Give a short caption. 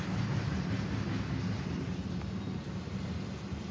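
Cars of an empty intermodal freight train, flatcars with folded-up trailer hitches, rolling past close by.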